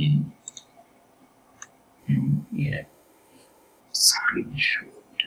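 A few faint, separate computer mouse clicks while a screenshot is set up with the Snipping Tool, between short stretches of quiet muttered speech.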